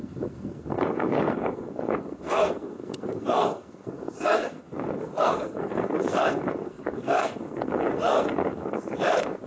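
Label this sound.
marching boots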